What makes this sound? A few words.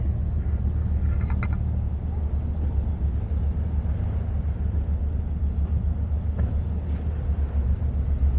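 engine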